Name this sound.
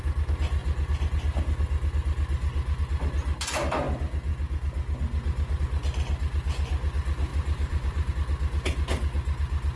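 UTV engine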